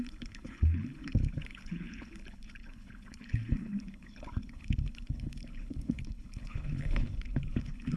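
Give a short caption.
Muffled water sloshing and gurgling heard underwater, with many short low thumps and knocks scattered through it.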